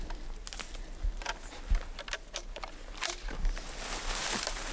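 Footsteps crunching and swishing through dry brush, with irregular sharp snaps and clicks, becoming a denser rustling from about four seconds in.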